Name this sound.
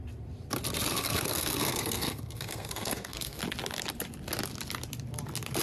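chip bag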